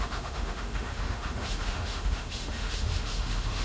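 Chalk pastel scratching across paper in quick, repeated strokes as a drawing is coloured in.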